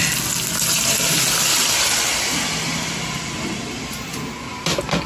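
Water poured from a glass into a hot pot of frying chicken pieces, a steady hissing pour. Near the end come two sharp clicks a moment apart.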